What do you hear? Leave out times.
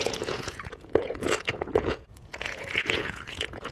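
Close-up eating sounds of a person biting into and chewing crispy sauce-glazed fried chicken.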